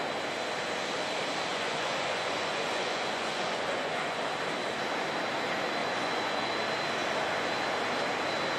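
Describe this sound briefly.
Steady din of a busy exhibition hall, a constant even rush of machinery and air noise with a thin high whine throughout.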